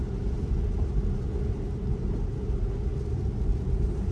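Steady low rumble of a Tesla rolling on a wet road, heard from inside the cabin: tyre and road noise with no engine sound.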